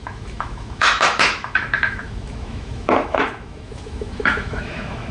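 Hard makeup containers and brushes clicking and clattering against each other as a hand rummages through them. A quick run of clicks comes about a second in, two sharp knocks around three seconds in, and a single click near the end.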